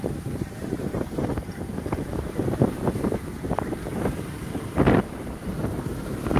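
Wind buffeting the microphone while riding a bicycle over a bumpy dirt track, with irregular knocks and rattles and a couple of louder gusts about five seconds in and near the end.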